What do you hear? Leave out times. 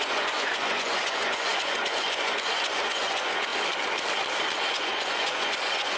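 Automatic barbed wire making machine running: a fast, steady metallic clatter from its barb-twisting head and wire winder, with a faint high whine over it.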